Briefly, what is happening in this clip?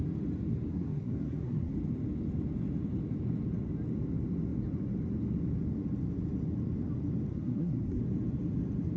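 Jet airliner cabin noise heard from a window seat in flight: the steady, low noise of the engines and rushing air, unchanging in level.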